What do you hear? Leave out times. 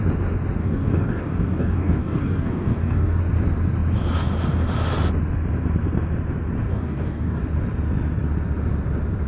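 Yamaha FJR1300's inline-four engine running steadily at road speed under a haze of wind and road noise, heard from the rider's seat, gradually getting quieter.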